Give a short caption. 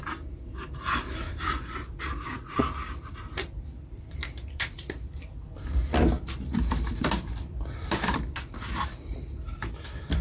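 Glue being spread with a small stick over a thin board template.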